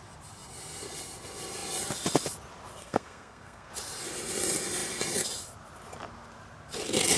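Metal camping pot scooping and scraping through snow in three strokes, with a couple of light metal clicks between them.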